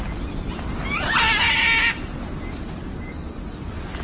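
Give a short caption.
Scarlet macaws calling.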